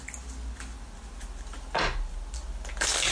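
A deck of tarot cards being shuffled: a single sharp tap about one and a half seconds in, then a dense, rapid rustle of cards from about two and a half seconds in.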